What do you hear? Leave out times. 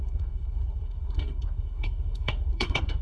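Steel trailer safety chains clinking as they are handled and hooked onto the truck's hitch receiver.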